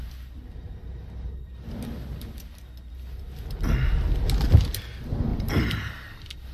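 Pliers gripping and wrenching at a tooth in an Indoraptor's jaw, with a sharp crack about two-thirds of the way in, over a low steady rumble.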